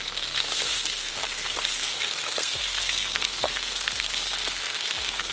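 Marinated quail pieces deep-frying in hot oil in a large iron kadai: a steady sizzle thick with small crackles and pops as more pieces are lowered in.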